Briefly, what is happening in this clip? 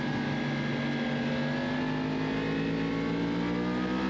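Yamaha R1 superbike's inline-four engine at track speed, heard from on the bike: its pitch falls as the throttle rolls off and climbs again under power, with several sudden jumps in pitch from gear changes, over steady wind rush.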